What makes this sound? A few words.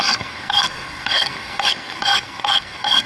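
cooking utensils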